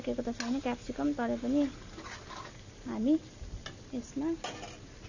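Spatula stirring and scraping capsicum and onion around a wok with a frying sizzle, as the vegetables are stir-fried in oil.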